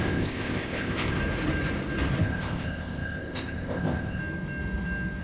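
Tail end of a freight train rolling past: the boxcars' wheels rumble and click over the rails, fading away as the last wagon goes by, with a thin steady high whine underneath.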